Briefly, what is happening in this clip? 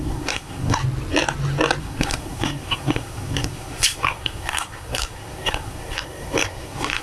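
Close-miked chewing of uncooked basmati rice.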